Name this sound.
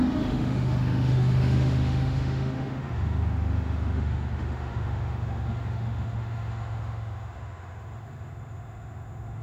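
vehicle engine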